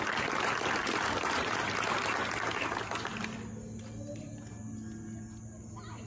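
A small crowd applauding, a dense patter of hand claps that fades out about three and a half seconds in.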